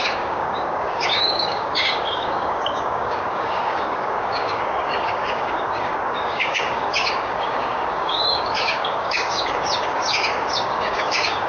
Soundscapes > Nature
"December Bird" is a field recording captured during the late morning hours of a December day at Seoul Olympic Park. This recording features the birdsong and natural ambience of winter. The crisp winter air and quieter seasonal soundscape allow for clear, intimate captures of the birds' calls and movements.
ambient, birdsong, field, nature, recording, sounds